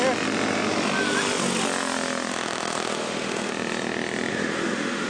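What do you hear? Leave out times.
Several dirt-track racing go-kart engines running hard, their pitch climbing and falling again and again as the karts accelerate down the straights and lift for the turns.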